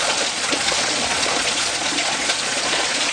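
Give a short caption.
Heavy rain pouring down in a storm, a steady rushing hiss.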